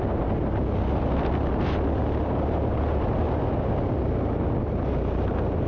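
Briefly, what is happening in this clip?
Royal Enfield Himalayan's single-cylinder engine: a few clicks.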